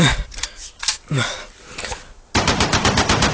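A rapid burst of PPSh submachine-gun fire, about eleven shots a second, starting about two and a half seconds in. Before it come two short falling cries from a man's voice and a few scattered knocks.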